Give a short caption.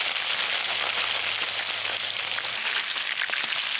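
Shemaya fish sizzling as they fry in a pan of hot vegetable oil and butter: a steady hiss with scattered crackles.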